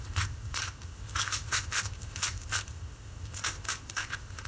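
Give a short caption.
Plastic speed cube being turned quickly by hand: rapid clicking of the layers in bursts with short pauses.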